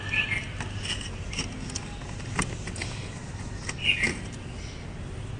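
Light clicks and scrapes of hands handling insulated wires and fitting them to small metal terminals, with the loudest pair of clicks about half a second and four seconds in.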